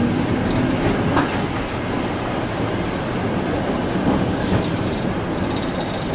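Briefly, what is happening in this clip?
Streetcar running along the track: a steady rumble from its motors and its wheels on the rails, with a few sharp clicks along the way.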